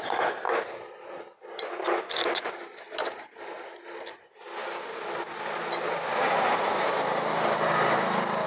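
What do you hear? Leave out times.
Metal tools clinking and knocking against the motorcycle engine.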